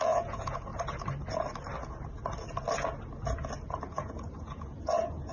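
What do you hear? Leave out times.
A cockatiel pecking and nibbling at the rim of a paper cup: short hollow taps in irregular bursts.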